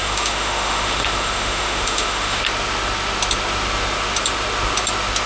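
Computer mouse clicking: scattered short clicks, some in quick pairs.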